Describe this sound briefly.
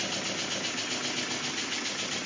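Circa-1896 single-cylinder slide-valve model steam engine running on compressed air, with a steady hiss and a rapid, even exhaust beat. It runs smoothly without knocking, its valve timing set so that early admission of the air cushions the reciprocating parts.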